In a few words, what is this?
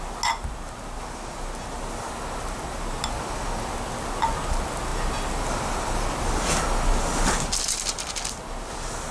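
fork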